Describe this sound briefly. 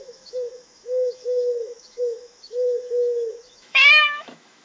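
Rabbits chewing greens, a string of crisp irregular crunches.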